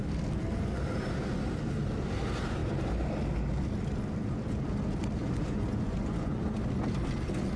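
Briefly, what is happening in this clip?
Car driving on a city road, heard from inside the cabin: steady engine and road rumble.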